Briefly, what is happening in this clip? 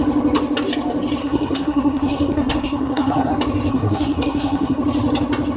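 A steady machine hum from a running engine or motor, with light scattered taps and clicks of a stick stirring paint in a metal can.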